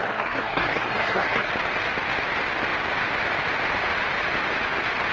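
A large hall audience applauding and laughing in response to a joke. The clapping swells in just before and holds steady and loud throughout.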